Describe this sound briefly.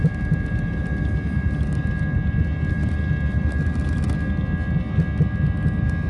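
Airbus A320 jet engines heard inside the cabin, running at low taxi power: a steady low rumble with a constant high whine.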